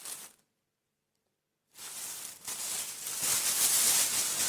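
Thin clear plastic produce bag crinkling and rustling as hands work in it among okra pods, starting about two seconds in and growing louder.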